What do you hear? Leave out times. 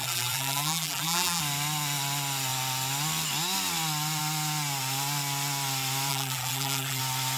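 Large two-stroke chainsaw with a long bar running at full throttle while cutting through a thick tree trunk. Its engine pitch dips and recovers again and again as the chain bogs under load in the cut.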